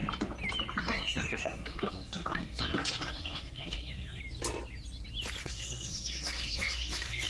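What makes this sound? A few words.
small motor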